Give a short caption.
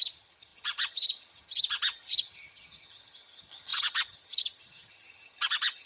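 House sparrow chirping.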